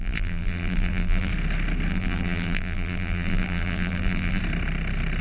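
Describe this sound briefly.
Motorcycle engine running steadily at road speed, mixed with wind rushing over the handlebar-mounted microphone.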